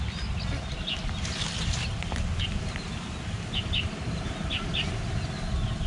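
Outdoor ambience: scattered short bird chirps over a steady low rumble, with a faint steady hum in the second half and a couple of light clicks.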